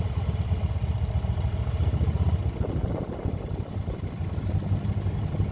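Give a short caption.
Can-Am motorcycle engine running under way, a steady low hum.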